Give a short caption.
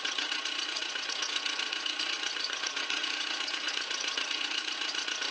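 Milling machine spindle driving a quarter-inch ball-nose end mill as it cuts a slot into a metal arbor shaft: a steady machining sound with several constant ringing tones.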